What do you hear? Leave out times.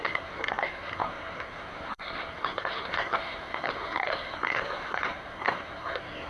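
Collared peccaries feeding at a corn bait: irregular sharp crunches as they chew the dry kernels, in quick clusters and scattered singles.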